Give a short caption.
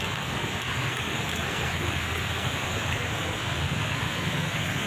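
Heavy tropical rain pouring steadily onto a flooded road, an even, unbroken hiss, with a low hum of motorbike engines underneath.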